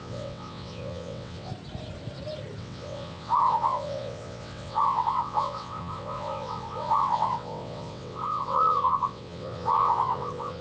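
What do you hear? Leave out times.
Zebra dove (perkutut) cooing.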